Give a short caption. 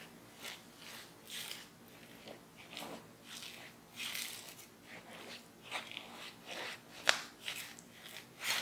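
Silicone spatula stirring mashed potato and corn starch in a glass bowl.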